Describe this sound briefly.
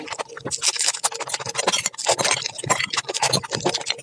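Close-miked eating sounds: a person chewing and smacking food, a dense, continuous run of small clicks and crackles.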